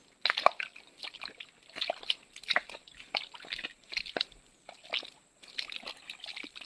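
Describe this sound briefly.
Footsteps squelching and crackling over wet forest ground, an irregular run of wet crunches and clicks.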